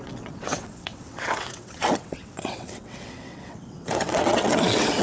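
A few light knocks and handling clicks, then about four seconds in a sudden loud, continuous rushing, spluttering noise begins as old water and coolant are forced out of the car's cooling system.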